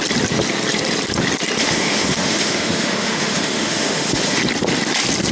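Shallow water in a flooded rice paddy trickling and sloshing softly as a barefoot person moves in it, with a few small sharp ticks of water or mud.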